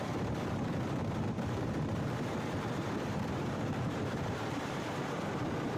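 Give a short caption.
A massed barrage of Kerala temple-festival fireworks (vedikkettu): firecracker and shell blasts come so thick and fast that they merge into one continuous, very loud din.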